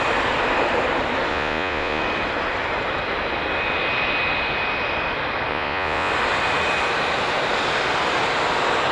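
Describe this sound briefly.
Boeing 747-400's four jet engines at takeoff power on the takeoff roll.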